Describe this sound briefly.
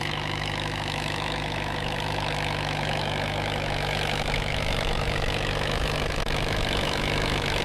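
Farmall M tractor's four-cylinder engine working hard under load while pulling a weight-transfer sled at walking pace. It is a steady drone that grows louder over the course of the pull.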